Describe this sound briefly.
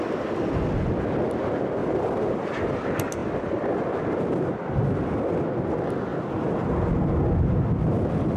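A jet airliner's engines give a steady, loud roar, mixed with strong gusty wind buffeting the microphone, which thumps in the low end several times.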